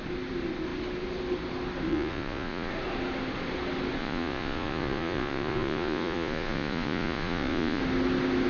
Taipei Main Station, Taiwan - walking in the station
in the station platform, The train travels, walking in the station
Zhongzheng District, Taipei City, Taiwan